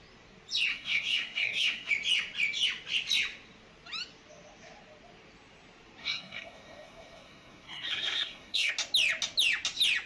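Birds calling in bursts of rapid, high, sharply falling chirps. The two longest runs last about two to three seconds each, with a few single chirps and quiet gaps between.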